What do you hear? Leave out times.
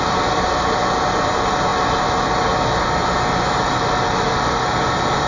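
Electric heat gun running steadily: an even whir and rush of air from its fan.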